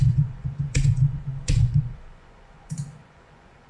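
Computer keyboard being typed on: about four separate keystrokes spread over the first three seconds, each a sharp click with a dull thud.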